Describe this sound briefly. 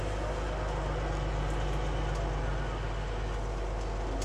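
Semi truck's diesel engine running steadily, heard from inside the cab: a steady low drone with road noise.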